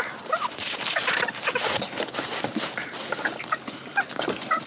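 Chickens pecking and scratching at food scraps in wood shavings: a scatter of soft taps and rustles, with short quiet clucks.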